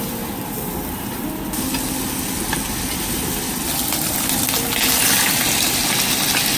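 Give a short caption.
Garlic and diced ham sizzling in oil in a nonstick frying pan, stirred with a wooden spatula.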